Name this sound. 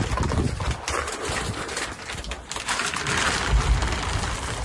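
dog food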